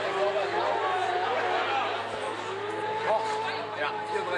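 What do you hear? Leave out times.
A pack of crosscart racing engines, up to 600 cc, running around a dirt track.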